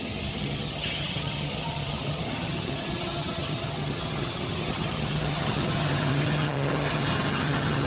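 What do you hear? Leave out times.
Stick arc welding on a steel window grille: the electrode's arc crackling and hissing steadily, with a few sharp clicks along the way.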